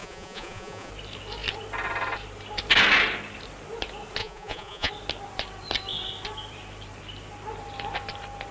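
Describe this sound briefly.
Birds chirping and calling, with many scattered light ticks and taps.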